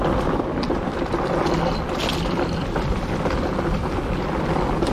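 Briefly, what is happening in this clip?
Electric bike ridden along a dirt woodland trail: steady wind noise on the microphone over the rumble of the tyres on the track, with scattered knocks and rattles from bumps.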